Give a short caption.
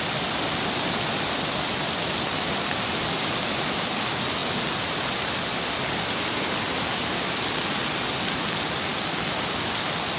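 Steady, even hiss of rain mixed with the rush of a flooded river running over its banks.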